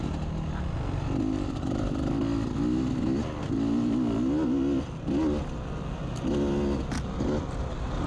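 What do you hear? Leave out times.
Beta 250 RR enduro motorcycle engine revving up and down as the throttle is repeatedly opened and closed on a rough trail.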